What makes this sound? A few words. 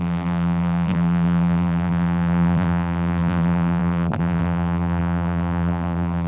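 vehicle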